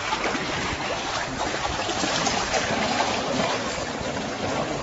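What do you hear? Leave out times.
Shallow river water running and splashing around wading elephants' legs, as a steady rushing noise.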